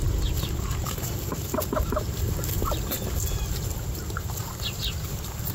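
Chickens clucking faintly, a scatter of short, soft clucks.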